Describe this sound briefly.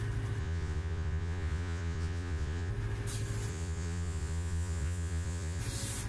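Diesel locomotive engine running steadily under way, heard from inside the cab as a loud, deep drone.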